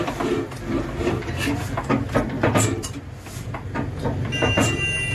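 Old Ruston diesel engine being turned over by hand on its large flywheel without firing, giving irregular metal clanks and knocks over a low rumble.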